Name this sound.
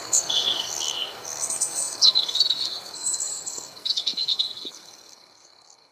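birds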